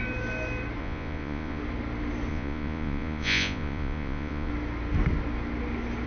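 Electric commuter train standing at a station, its onboard equipment giving a steady hum. A short hiss of air comes about three and a half seconds in, and a sharp clunk about a second and a half later.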